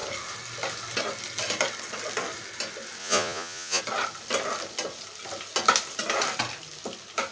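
Metal spatula stirring and scraping in a steel kadai, with irregular sharp clicks of metal on metal over a light sizzle of peanuts, onion and green chillies frying in oil.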